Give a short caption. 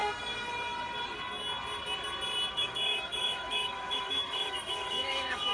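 Many car horns honking together in long, overlapping blasts, some cutting in and out, over street noise and voices: celebratory honking by passing drivers.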